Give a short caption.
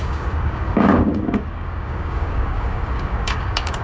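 Metal clinks and knocks of bolts, washers and a steel motor mount bracket being fitted to an LS engine block.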